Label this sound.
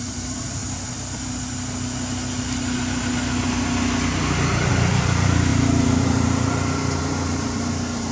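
vehicle engine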